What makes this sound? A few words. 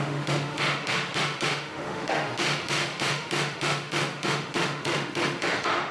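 hammer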